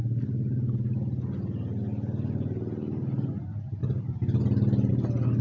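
A vehicle engine running steadily at idle, dipping briefly about three and a half seconds in and then coming back a little louder.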